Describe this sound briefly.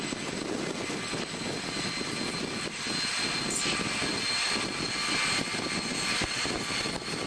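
DR class 232 'Ludmilla' diesel locomotive working hard as it pulls the train away, heard from a coach behind it: a steady engine sound with a high whistling whine that climbs slowly in pitch as the train gathers speed, mixed with wheel and rail noise.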